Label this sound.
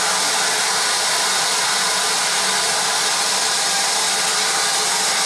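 steam locomotive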